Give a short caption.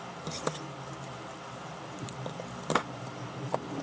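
Scattered light clicks and taps of hands handling loudspeaker crossover parts on a hardboard panel, their wire leads being pushed through drilled holes.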